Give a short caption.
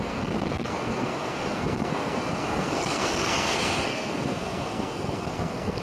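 Ocean surf breaking and whitewater washing in the shallows, with wind buffeting the microphone.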